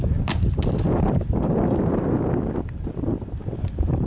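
Wind buffeting the microphone as a heavy, unsteady rumble, with a few sharp clicks or knocks.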